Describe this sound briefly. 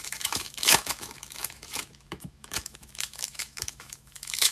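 Foil trading-card pack wrappers crinkling and tearing as a pack is ripped open and the cards pulled out, in irregular bursts.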